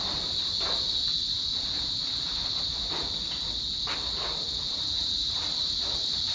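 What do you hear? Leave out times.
Night chorus of crickets: a steady, unbroken high trill, with a few faint knocks in the background.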